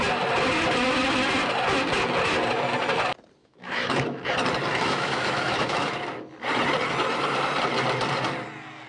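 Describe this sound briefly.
Electric drill running a hole saw through the steel plate of a bulldozer's front guard.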